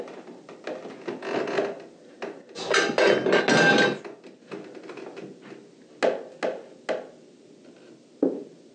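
Footsteps and knocks on a wooden staircase, with a louder rough scraping and rustling stretch about two and a half to three and a half seconds in, then three sharp knocks about half a second apart and one more near the end.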